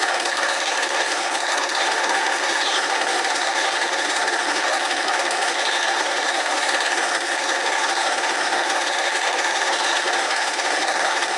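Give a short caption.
Cine film projector running.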